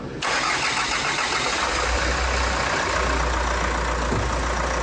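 Hyundai Grand Starex's rebuilt D4CB 2.5-litre four-cylinder turbodiesel being started: the starter cranks for about a second and a half, the engine catches, and it settles into a steady idle. The freshly installed engine runs smoothly.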